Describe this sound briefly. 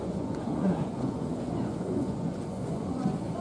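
Busy railway station platform: overlapping background chatter of people over the steady noise of trains standing at the platform.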